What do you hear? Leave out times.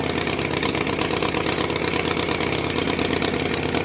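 1979 Harley-Davidson Shovelhead 80 cubic inch V-twin engine running just after a cold start on choke, exhausting through short slash-cut drag pipes.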